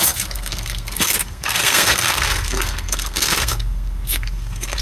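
A cardboard brake-shoe kit box and its packaging being opened and handled, with short irregular rustling scrapes and two sharp knocks in the first second and a half.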